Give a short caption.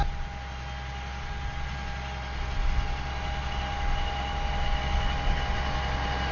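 Fendt 1050 tractor's six-cylinder diesel running under load while pulling a John Deere N530C air seeder, with a steady high whine over a low rumble.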